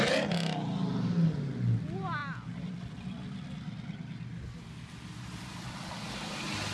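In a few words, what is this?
car engine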